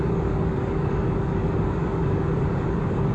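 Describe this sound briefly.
Airbus A319 cabin noise in flight: a steady drone of the jet engines and rushing air around the fuselage, with a constant humming tone over a low rumble.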